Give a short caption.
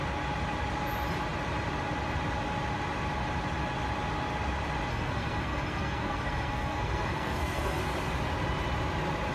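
Steady city street noise of buses and traffic on a wet road, with a city bus's engine running at the curb and a constant high whine running through it.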